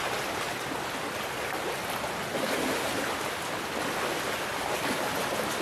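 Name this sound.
stream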